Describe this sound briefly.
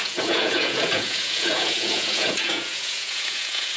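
Floured beef chunks frying in hot beef dripping in a frying pan.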